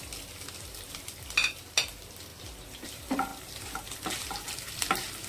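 Freshly added chopped pieces sizzling and frying in hot oil in a nonstick pan while being stirred, with a few sharp clicks of utensils against the pan.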